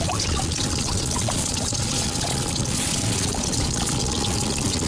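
Outdoor background noise: a steady low rumble with scattered faint clicks and a few short high chirps.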